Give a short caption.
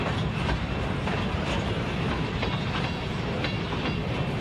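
Covered hopper cars of a grain train rolling past on jointed rail. The wheels click steadily over the rail joints in a continuous clickety-clack.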